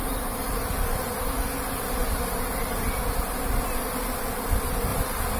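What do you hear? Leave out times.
Honeybees flying in numbers around their hive entrances: a steady, unbroken hum of many bees.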